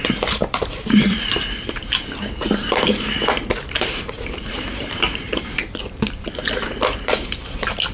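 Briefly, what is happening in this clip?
A person eating ground-meat soup at close range: chewing and mouth noises with many short, sharp clicks scattered throughout.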